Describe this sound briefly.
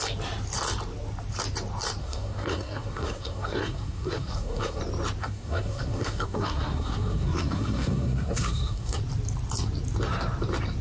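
Close-miked mouth sounds of eating: bites and chewing with wet clicks and some crunch, over a low steady hum.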